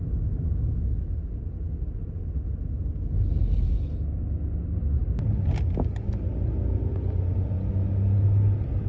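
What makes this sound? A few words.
car interior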